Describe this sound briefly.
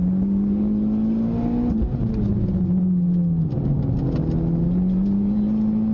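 Mitsubishi Lancer Evolution X's turbocharged two-litre four-cylinder heard from inside the cabin.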